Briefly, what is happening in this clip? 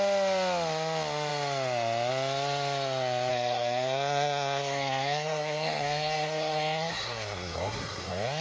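Two-stroke gas chainsaw running at high revs while cutting into a log.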